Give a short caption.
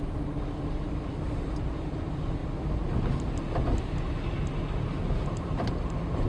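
A car driving slowly over a snow-covered street, heard from inside the cabin as a steady low engine and road rumble.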